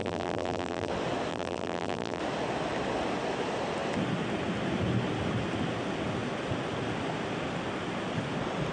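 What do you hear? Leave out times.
Rushing floodwater and rain.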